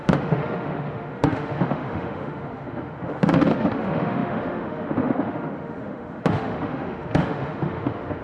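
Aerial firework shells bursting overhead: about six sharp booms, spaced one to three seconds apart, each trailing off in a long rolling rumble that runs into the next.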